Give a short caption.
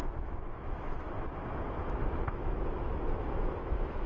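Airbus A320 jet engines running loud on the landing roll, a dense jet noise over a heavy low rumble.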